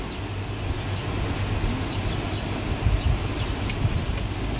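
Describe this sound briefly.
Steady outdoor background: a continuous high hiss with a low rumble underneath and a few faint ticks.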